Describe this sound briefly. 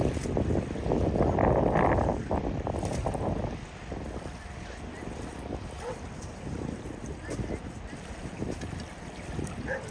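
Wind buffeting the microphone.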